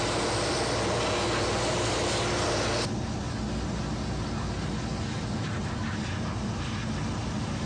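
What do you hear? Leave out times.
Pet grooming dryer blowing a steady rush of air through its hose and nozzle.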